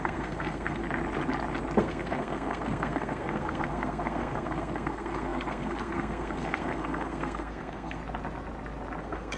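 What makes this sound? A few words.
boiling stew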